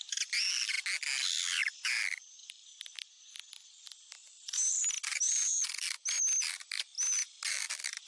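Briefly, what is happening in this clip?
Swiftlet call sound used to lure swiftlets to a nesting house.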